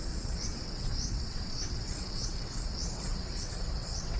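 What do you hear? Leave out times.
Steady, high-pitched chorus of insects.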